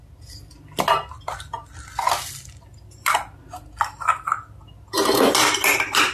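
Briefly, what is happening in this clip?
Plastic toy capsules filled with foam beads being handled, opened and emptied onto slime: a string of short plastic clicks and rustles with quiet gaps.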